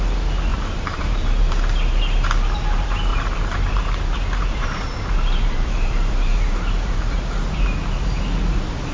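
Birds chirping on and off against a steady low background rumble, with a few faint clicks.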